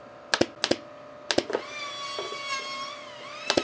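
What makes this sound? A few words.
nail gun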